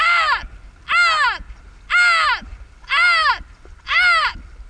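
A dragon boat caller shouting a short, falling one-syllable call about once a second to keep the paddling stroke, five calls in a row.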